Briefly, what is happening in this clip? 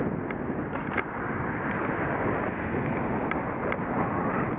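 Steady rush of wind over the microphone of a camera on a moving bicycle, with riding noise. A few sharp clicks are scattered through.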